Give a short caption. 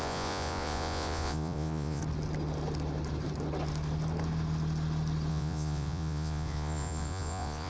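Automated side-loader garbage truck's diesel engine running with road hiss while it drives.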